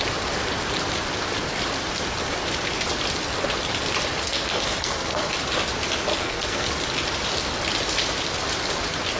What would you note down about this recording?
Un día lluvioso en uno de los días de confinamiento por COVID 19, puede que la lluvia mas solitaria en mucho tiempo... Captura de sonido con grabadora ZOOM h1n, (A rainy day on one of the days of confinement for COVID 19, may be the loneliest rain in a long time...)Sound capture with ZOOM h1n recorder